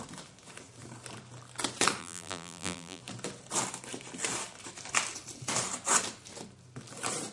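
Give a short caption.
Packing tape being peeled and ripped off a cardboard box in a string of irregular tearing strips, with the tape and cardboard crinkling between pulls.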